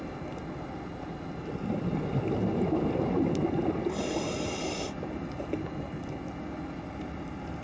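Steady low underwater rumble that swells louder for a few seconds from about one and a half seconds in, with a brief high buzzing tone near the middle.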